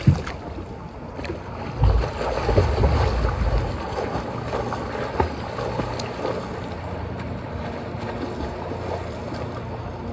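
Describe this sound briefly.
Water lapping and sloshing right at the microphone, which sits at the surface.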